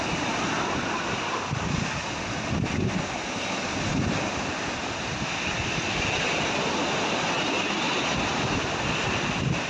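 Small waves breaking and washing up a sandy beach: a steady hiss of surf that swells around the middle as a wave runs up the sand. Wind gusts buffet the microphone a few times.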